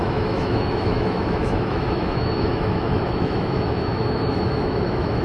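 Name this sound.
aircraft engine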